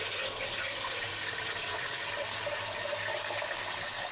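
Kitchen tap running into a plastic measuring jug, a steady stream of water filling it; the flow cuts off right at the end as the tap is shut.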